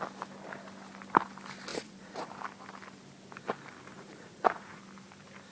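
Footsteps on dry fallen leaves: faint, irregular crackles, with a few sharper crunches scattered through.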